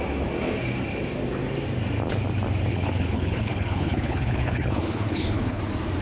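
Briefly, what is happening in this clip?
City street ambience: a steady rumble of road traffic with cars and motorcycles passing, and indistinct voices of people nearby.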